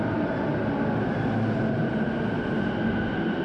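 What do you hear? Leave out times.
Electric commuter train pulling into an underground station.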